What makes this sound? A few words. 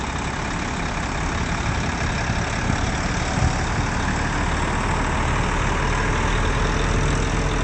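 truck engine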